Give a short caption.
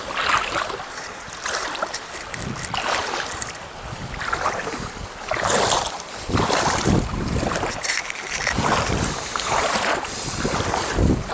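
Bare feet wading through a shallow, rocky stream.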